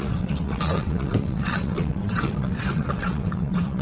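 Doritos tortilla chips being chewed: a run of irregular crisp crunches.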